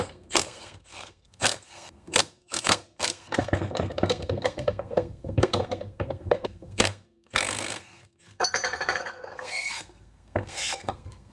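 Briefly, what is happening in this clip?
Cordless impact wrench hammering in short runs as it undoes nuts on a scooter engine during teardown.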